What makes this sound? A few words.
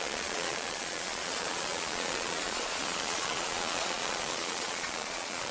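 ocean waves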